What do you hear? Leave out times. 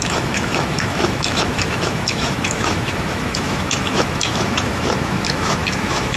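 A person chewing a mouthful of food close to a clip-on microphone: wet mouth sounds with many small sharp clicks and smacks, over a steady background hiss.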